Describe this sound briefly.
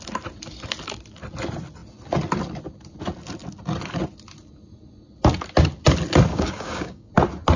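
The hard, over-cooked crust of sticky rice cooked in bamboo crackles as fingers break and peel it off the bamboo, in several bursts.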